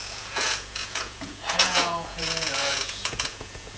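A person's voice, unclear and with no words made out, over a few short clicks and a steady low hum.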